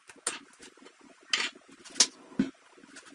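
Kitchen knife cutting an eggplant on a bamboo cutting board: about five sharp knocks at irregular intervals as the blade goes through and strikes the wood.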